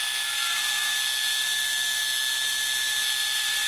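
Metal lathe running under a turning cut in a steel bushing, a steady whine with a few fixed tones over a hiss.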